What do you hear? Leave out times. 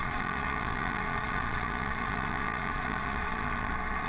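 IAME Leopard 125cc two-stroke kart engine running hard, a loud, even drone whose pitch holds nearly steady.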